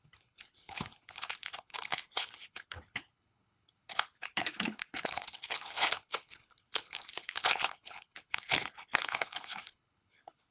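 A Donruss Elite football card pack's wrapper crinkling and tearing as it is opened by hand, in three stretches of rustling that stop about nine and a half seconds in.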